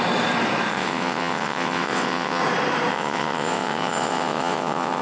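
Road traffic: vehicles driving past on a street, a steady rush of engine and tyre noise with a faint engine tone in it.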